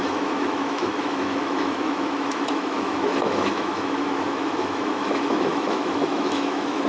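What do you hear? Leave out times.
Steady running noise heard inside a rope-driven suspended Skyrail car as it travels along its guideway: a constant hum, broken by a few sharp knocks at irregular intervals.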